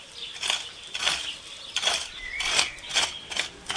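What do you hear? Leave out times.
A spade digging into stony, gravel-covered garden soil.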